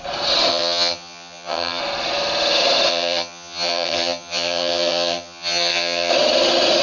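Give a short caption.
A lathe knife cutting a spinning wooden spindle on an electric lathe, making a rasping, scraping cut.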